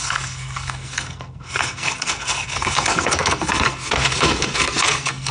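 Sheet of plain paper rustling and crinkling as it is handled and its cut circle is pushed through the fold, with a brief pause a little before one and a half seconds in.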